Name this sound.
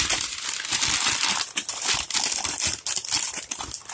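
packaging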